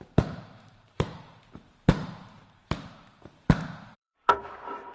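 Gloved punches smacking a leather focus mitt: forward and reverse punches landing in a steady rhythm, a sharp slap about every 0.8 s with a lighter tap between. About four and a half seconds in, a last hit is followed by a short ringing tone.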